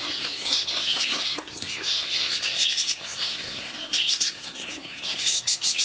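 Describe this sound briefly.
Parrot finches chirping busily: a continuous stream of short, high, thin calls, many overlapping without a pause.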